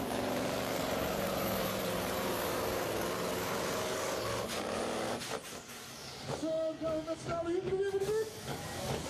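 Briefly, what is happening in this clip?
Iveco pulling truck's diesel engine running hard under full load while it drags a weight sled.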